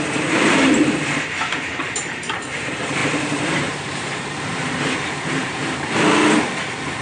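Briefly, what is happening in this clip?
Irregular clicks, taps and clatter of hands working with fabric, scissors and an industrial sewing machine in a workshop, with no steady stitching rhythm.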